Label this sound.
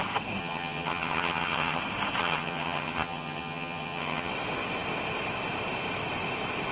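voices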